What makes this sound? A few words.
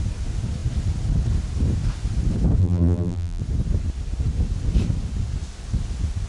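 wind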